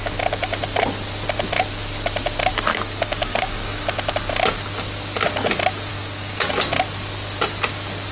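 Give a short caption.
Jukebox mechanism clicking in rapid runs of small ticks over a steady electrical hum.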